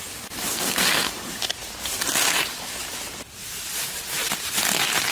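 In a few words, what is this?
grass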